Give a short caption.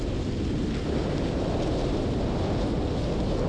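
Wind buffeting the microphone of a camera carried by a skier moving downhill.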